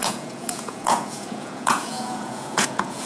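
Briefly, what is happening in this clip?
Fingers pressing and poking soft blue glue slime, making sharp popping clicks.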